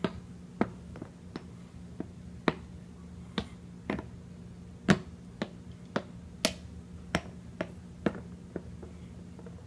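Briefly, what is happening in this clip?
Red wooden blocks clicking and tapping as they are set down on a board and knocked against one another. About twenty sharp, irregular clicks, a few louder than the rest.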